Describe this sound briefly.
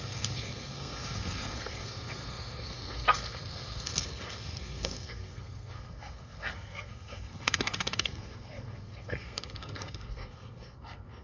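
Toy Manchester Terriers vocalizing while they play, with the hiss of water spraying from a garden hose.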